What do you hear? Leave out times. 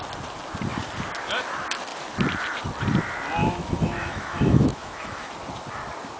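Hoofbeats of a horse cantering on an arena surface.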